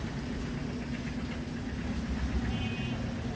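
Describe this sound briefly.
Street traffic noise: a steady low rumble of motor vehicles with an engine running nearby.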